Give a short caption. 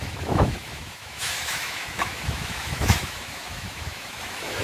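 Strong gusty wind, buffeting the microphone in irregular low rumbles over a steady hiss.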